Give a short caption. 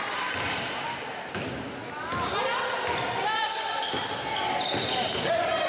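Basketball bouncing on a hardwood gym floor as players dribble, with voices calling and talking throughout in a reverberant hall.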